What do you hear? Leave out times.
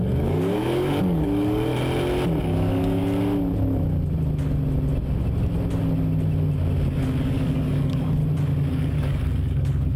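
2000 Dodge Dakota's 4.7-litre Magnum V8 running through its exhaust while driving: the revs dip.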